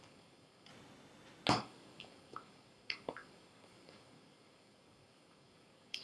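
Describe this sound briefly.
Scattered short clicks and taps of hands striking and brushing together during fast sign language.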